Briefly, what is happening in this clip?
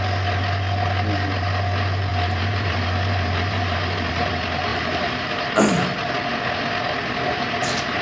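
Truck-mounted borewell drilling rig running steadily as it drills, blowing muddy water and cuttings up out of the bore as it reaches water.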